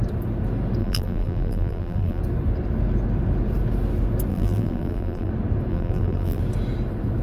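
Steady low road and engine noise inside a moving car's cabin, with a sharp click a little over half a second in.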